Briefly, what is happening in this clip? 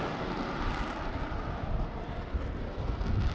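F-35B Lightning II's F135 jet engine and lift fan running in a vertical-lift hover, a loud, continuous jet roar.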